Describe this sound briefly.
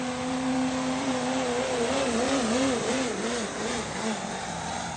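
Pickup truck engine at full throttle, held at steady high revs while pulling the sled.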